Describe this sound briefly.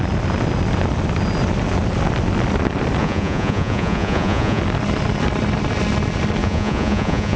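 DJI Phantom 1 quadcopter's four electric motors and propellers buzzing steadily in flight, picked up close from the camera riding on the drone itself. The sound is a loud, even hum over a dense rushing noise, with no breaks.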